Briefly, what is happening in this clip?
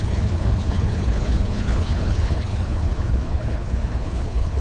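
Steady low rumble of a passing vehicle, slowly getting quieter.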